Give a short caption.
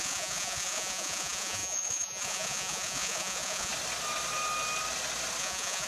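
Noxious-weed vehicle washdown unit running, a loud steady machine-and-spray noise with almost no change in level.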